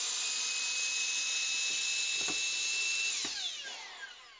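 Electric vacuum suction tool for lifting LED wall modules, running with a steady high-pitched whine, then switched off about three seconds in and spinning down with a falling whine, releasing the module. Two short knocks come as the module goes back onto the wall.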